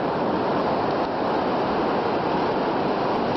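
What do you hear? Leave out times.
Steady loud rush of wind and surf on an open beach, an even noise that does not let up.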